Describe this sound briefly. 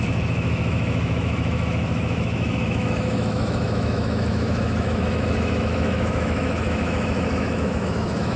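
New Holland LS180 skid steer's diesel engine idling steadily.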